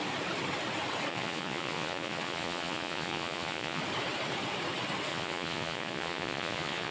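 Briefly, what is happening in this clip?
Stream water rushing and splashing over boulders in a small cascade, a steady rush of water.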